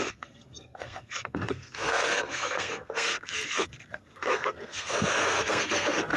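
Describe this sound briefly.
Rustling and scraping handling noise close to the microphone, from a hand gripping the phone and a fishing rod, in irregular bursts.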